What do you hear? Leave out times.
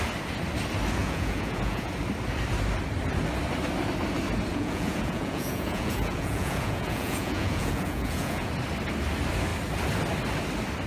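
Freight train of autorack cars rolling past close by: a steady rumble and clatter of steel wheels on the rail that holds at one level throughout.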